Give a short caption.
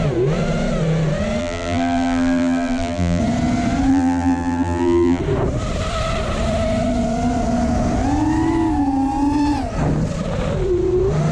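FPV racing quadcopter's motors and propellers whining, the pitch swooping up and down with the throttle throughout the flight, over a low rumble of wind on the onboard microphone.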